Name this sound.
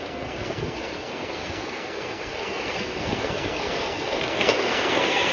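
waves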